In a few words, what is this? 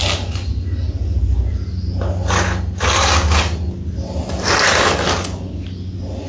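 pretzels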